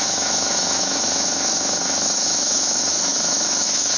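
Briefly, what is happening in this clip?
Sandblasting: a blast gun fed from a pressure pot hissing steadily as sand and compressed air stream onto a metal tractor hood.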